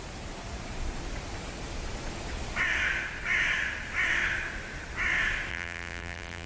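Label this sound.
crow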